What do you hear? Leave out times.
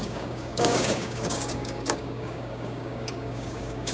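Color printer running a print job.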